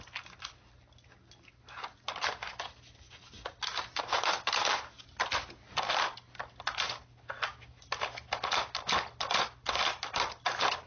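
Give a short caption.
A husky puppy paws and noses a plastic puzzle feeder, making its sliding blocks and cups clatter and clack in quick, irregular bursts.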